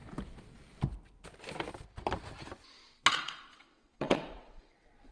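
Plastic interior trim and carpet being pulled out of a car and handled: a run of irregular knocks, clatters and scrapes, with two louder thumps about two-thirds of the way in.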